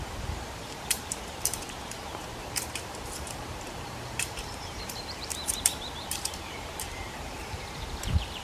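Small birds chirping in the woods over a steady outdoor hiss, with a run of quick chirps near the end. Scattered clicks and a few low thumps come from someone moving about, the heaviest a little before the end.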